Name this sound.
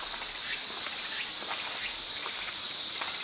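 footsteps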